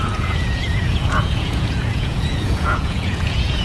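Birds calling: two short soft calls about a second and a half apart, with faint wavering high chirps and whistles, over a steady low rumble.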